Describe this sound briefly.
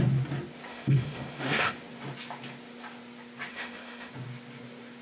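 A bar clamp and small wooden blocks being handled and set on a table saw top.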